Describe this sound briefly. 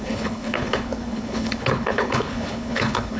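Hockey skate laces being pulled tight through the eyelets by hand: faint, scattered clicks and rubbing.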